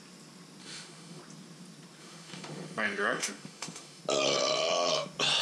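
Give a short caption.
A person's burp.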